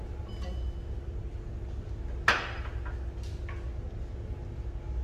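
Cooking at portable gas stoves: a steady low rumble under a single sharp clank of a utensil striking the wok about two seconds in, followed by a couple of lighter clinks.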